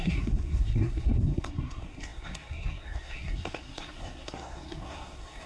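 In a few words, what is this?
rooster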